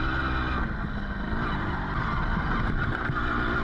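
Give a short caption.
Balkan 50 dirt bike's small two-stroke single-cylinder engine running under way, its revs rising and falling with the throttle, with a few sharp knocks as the bike bumps over rough ground.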